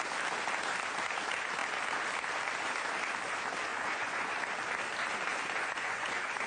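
Studio audience applauding steadily as guests come on.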